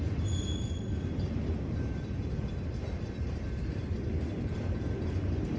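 Autorack freight train cars rolling along the track, a steady low rumble of wheels on rail, with a brief faint high squeal about half a second in.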